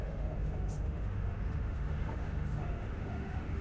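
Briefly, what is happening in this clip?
Low, steady engine and road rumble of a moving bus heard from inside the cabin, with indistinct passenger chatter and a few light knocks.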